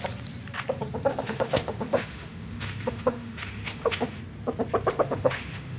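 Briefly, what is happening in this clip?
Young rooster clucking in several short runs of quick, low clucks.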